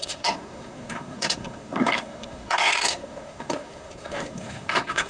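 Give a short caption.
Dishes, glasses and cutlery clinking and knocking as a dishwasher is unloaded and things are stacked into cabinets.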